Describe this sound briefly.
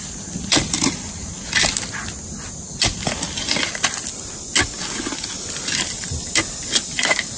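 A short-handled hand pick chopping into dump soil full of rubble.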